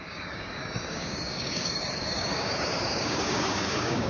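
Fighter jet on a low landing approach, its jet engines running with a rushing roar and a high whine that grow steadily louder as it comes close, loudest near the end.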